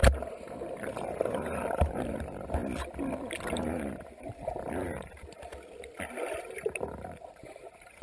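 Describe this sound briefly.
Muffled water sloshing and gurgling with low, uneven thumps, heard from an action camera held underwater.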